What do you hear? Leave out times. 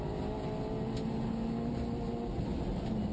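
Vauxhall Astra Mk2 1400's four-cylinder engine heard from inside the cabin at rally pace, its pitch climbing through each gear and dropping at each change or lift, over a constant rush of tyre and road noise.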